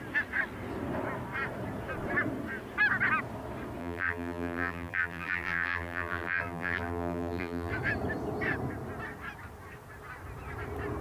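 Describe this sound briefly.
A flock of geese flying over, honking.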